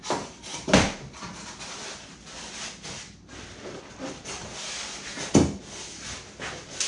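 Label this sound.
workshop handling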